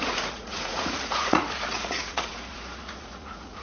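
Plastic wrapping crinkling and a cardboard box rustling as a plastic-wrapped pendant light is pulled out of the box, with scattered light clicks and knocks. It goes quieter for about the last second and a half.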